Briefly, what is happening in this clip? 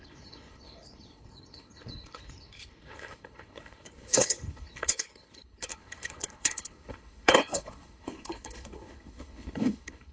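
Metal camp cookware clinking and knocking a few times.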